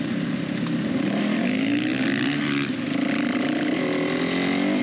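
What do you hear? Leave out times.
2020 Yamaha WR450F's single-cylinder four-stroke engine running under way on a dirt trail, heard from the rider's seat over a steady rush of noise.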